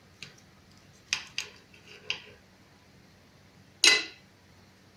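Knife and fork clinking against a glass plate while a sausage is cut: a few light taps in the first half and one louder clack about four seconds in.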